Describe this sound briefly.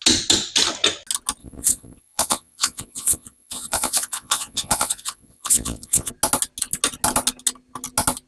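Torque wrench ratcheting in quick runs of clicks as the wheel's lug nuts are tightened to 80 foot-pounds.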